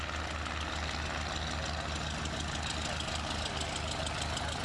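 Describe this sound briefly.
Cessna 140's piston engine and propeller running steadily with a low, pulsing thrum as the light plane rolls along the runway.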